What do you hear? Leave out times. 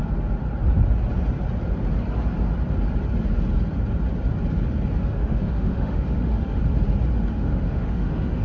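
Steady low rumble of a car driving, its engine and tyres on the road heard from inside the cabin.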